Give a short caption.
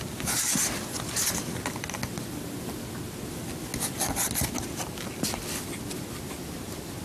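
A puppy scrabbling and scratching at blankets in its bed, with soft rustles and scattered small scratches.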